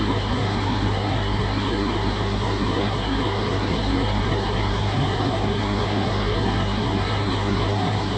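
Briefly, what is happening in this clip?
Lincoln SA-200 engine-drive welder's four-cylinder gasoline engine running steadily; the machine is called rattly.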